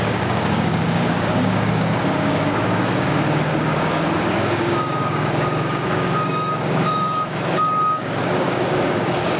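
Steady engine rumble of ramp vehicles and the airliner, with a ground vehicle's reversing alarm beeping on one high pitch, about seven beeps, from about halfway through for some three seconds.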